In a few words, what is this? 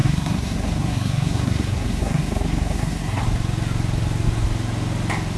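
engine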